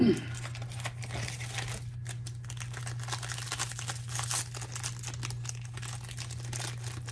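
Plastic foil wrapper of a 2021 Topps Update baseball card pack crinkling as it is handled and torn open, with many small crackles and a brief bump just after the start.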